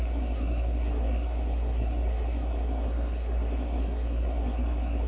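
Steady low droning hum with an even hiss, unchanging throughout: the background noise of a running machine such as room ventilation.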